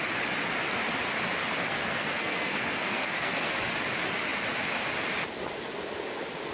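Steady rush of flowing river water. About five seconds in it cuts abruptly to a duller, slightly quieter rush.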